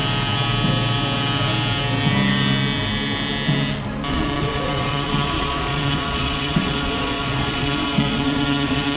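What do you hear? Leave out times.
Xion Pen rotary tattoo machine running with a steady electric buzz while lining skin.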